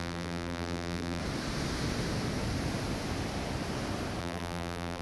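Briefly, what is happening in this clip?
Ocean surf breaking on a beach.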